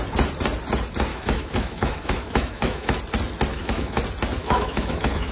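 Boxing gloves punching a Ringside heavy bag in a fast, steady run of strikes, several a second.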